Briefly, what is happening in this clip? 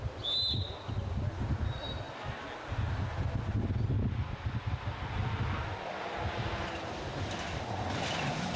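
Mitsubishi Lancer Evolution rally car approaching on a gravel stage.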